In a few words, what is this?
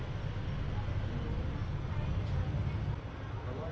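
background noise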